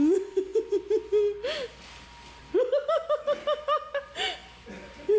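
A person laughing hard in three bouts of quick, high-pitched 'ha-ha-ha' pulses.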